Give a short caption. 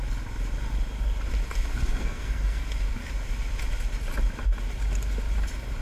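ATV engine running as the machine rides along a rough trail, heard as a strong, uneven low rumble with occasional sharp knocks as it jolts over the ground.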